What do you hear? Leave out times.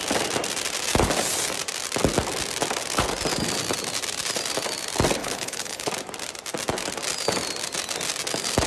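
Consumer fireworks and firecrackers going off one after another: a continuous run of bangs and crackling.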